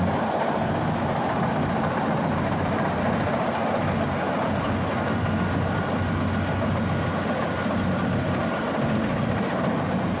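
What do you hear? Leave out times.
Kubota DC-68G rice combine harvester running.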